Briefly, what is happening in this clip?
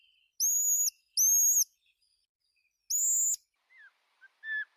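Small owl calling.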